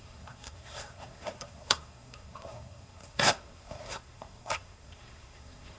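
Objects being handled in a foam-lined carrying case: scattered light clicks, taps and rustles, with one louder knock about three seconds in, over a low steady room hum.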